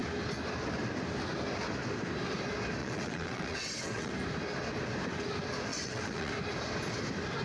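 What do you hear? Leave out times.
Loaded coal cars of a freight train rolling past at close range: a steady rumble and rattle of steel wheels on rail.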